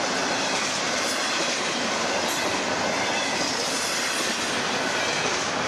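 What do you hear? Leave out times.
Double-stack container cars of a freight train rolling past close by: a steady, loud clatter and rumble of steel wheels on the rails, with some high wheel squeal.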